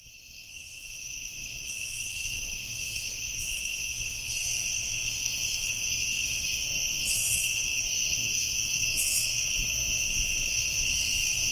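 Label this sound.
cricket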